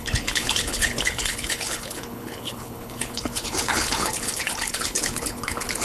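Stainless steel iSi whipping siphon, charged with nitrous and filled with thick guacamole puree, being shaken hard by hand: faint sloshing with a quick, irregular run of small clicks and knocks, over a steady low hum.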